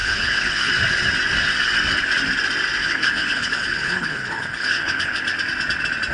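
Off-road trail motorcycle engine running at low speed through deep mud, its pitch rising and falling with the throttle, heard from a bike-mounted camera with a steady mechanical whine and rattle. A quick clattering joins in from about four and a half seconds in.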